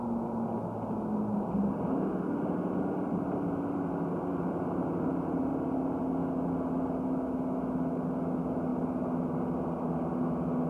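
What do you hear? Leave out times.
Steady car engine and road noise heard from inside a moving car.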